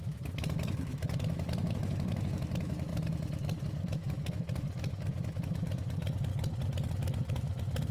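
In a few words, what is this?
engine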